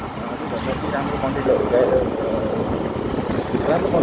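Motorcycle riding along a paved road: a steady engine and wind rumble, with a person's voice over it.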